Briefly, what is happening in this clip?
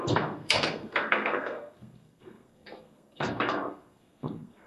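Table football in play.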